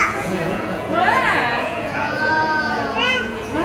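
Children's voices chattering and calling out, their pitch gliding up and down.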